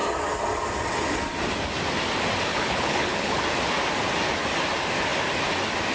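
Class 390 Pendolino electric train passing close by: a loud, steady rush of wheel and air noise that eases off near the end as the train goes by.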